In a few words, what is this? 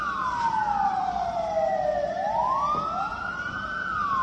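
siren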